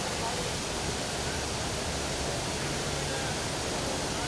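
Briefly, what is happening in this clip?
Floodwater of the swollen Melamchi River rushing in spate, a steady loud noise of churning, muddy water with no let-up.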